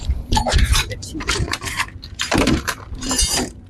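Plastic wrapping crinkling and metal parts clinking as a new aluminium CVT pulley set is unwrapped from its box: irregular crackles and clicks, densest about two and a half seconds in and near the end.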